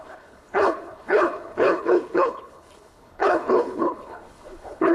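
A dog barking in short, sharp barks, in quick bursts of two to four with short gaps between.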